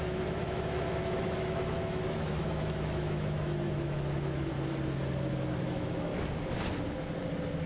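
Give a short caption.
City bus running on the road, heard from inside the cabin near the front.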